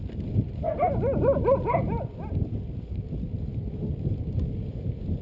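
A dog barking in a quick run of about six short barks, over the low rumble of wind and a mountain bike riding along a dirt road.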